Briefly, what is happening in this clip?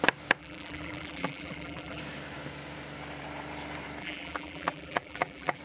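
Cleaver chopping garlic cloves on a wooden cutting board.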